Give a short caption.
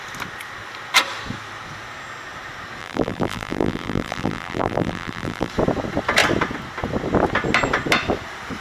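Sharp metallic knocks and clinks of a new lower control arm and its bolt being worked into the frame mount of a 2014 Dodge Charger. Scattered single knocks come first.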